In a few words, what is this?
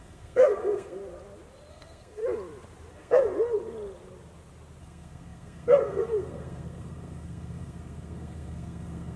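dog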